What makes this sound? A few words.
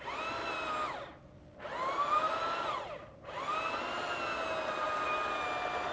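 electric drill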